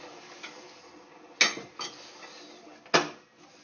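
A few sharp metallic clinks and knocks with a short ring after each, the loudest about one and a half and three seconds in, from metal parts being handled.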